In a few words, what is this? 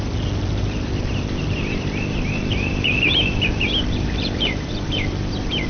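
bird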